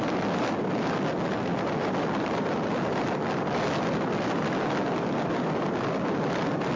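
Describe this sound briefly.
Loud, steady wind noise from air rushing over a microphone mounted on the outside of a moving four-wheel drive, buffeting it constantly.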